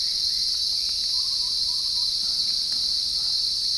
Morning in the mountains, birds sound, Cicadas sound
Puli Township, 水上巷28號